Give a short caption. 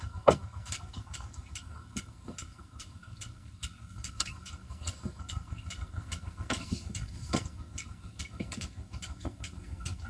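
Small boat engine idling with a steady low rumble and an even ticking. A few sharp knocks stand out.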